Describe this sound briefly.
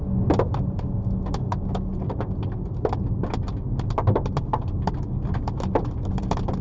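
A 2016 Ford Escape driving along, heard inside the cabin: a steady engine and road drone with a low hum.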